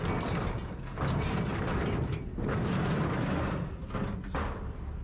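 Scrap metal pieces clattering and scraping against each other as they are pulled off a loaded trailer by hand, in several bouts of a second or so, over a steady low rumble.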